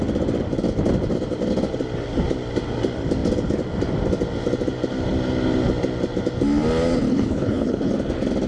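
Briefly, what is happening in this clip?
Dirt bike engine running as it is ridden along a trail.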